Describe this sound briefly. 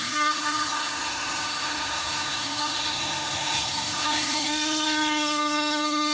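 Shapeoko 3 CNC router spindle cutting a wooden part, with a shop vacuum running at the bit.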